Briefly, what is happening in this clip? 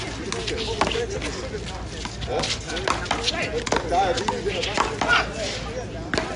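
Paddleball rally: a rubber ball struck by paddles and bouncing off a concrete wall, giving sharp hits at irregular intervals.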